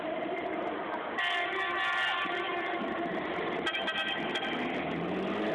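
Air horns sounding in steady blasts, one starting a little under 1.5 seconds in and another about 3.5 seconds in, over a Dakar rally truck driving past. The truck's low engine note falls as it goes by.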